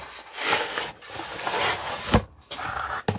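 A wooden cutting board with a glass top sliding out of its snug cardboard box: a rustling scrape of wood and glass against cardboard for about two seconds, then a single knock as it comes free, followed by a couple of lighter clicks.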